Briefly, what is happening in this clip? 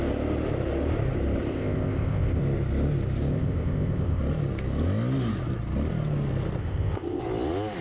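Kawasaki KLX 150L single-cylinder four-stroke trail bike engine running under load while riding, its revs rising and falling over and over with throttle and gear changes.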